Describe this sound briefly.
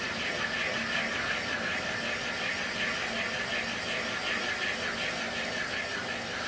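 A seat-and-guide machine spins a homemade cutter on a pilot, cutting a valve spring seat deeper into a Honda B20's aluminium cylinder head. It gives a steady high-pitched cutting chatter over the machine's low motor hum.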